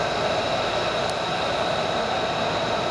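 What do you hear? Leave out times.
F-35B Lightning II's F135 turbofan idling on the ground.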